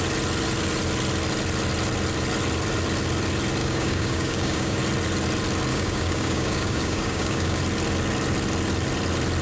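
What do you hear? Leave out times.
P-51D Mustang's Packard Merlin V-1650-7 V12 and propeller passing low.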